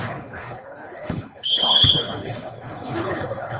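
A volleyball struck hard right at the start, then a single short referee's whistle blast about two seconds in, over background voices.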